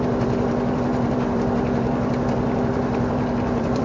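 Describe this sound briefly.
LG Direct Drive washing machine drum turning, a steady motor hum with several steady tones.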